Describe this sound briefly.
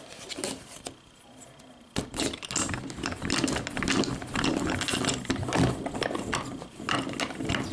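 Toy rolling pin rolling out Play-Doh on a tabletop, with irregular clicks, knocks and rolling noise as the pin and hands bump the table.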